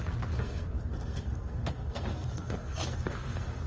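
Plush toys being handled and rummaged through in a plastic tote: scattered light clicks, taps and rustles of tags and packaging, over a steady low rumble.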